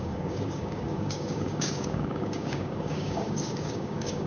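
Magic: The Gathering cards being handled and flicked through by hand, with a few brief soft snaps of card against card, over a steady low hum.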